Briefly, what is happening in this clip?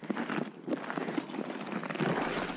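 A sled sliding down a snowy hill.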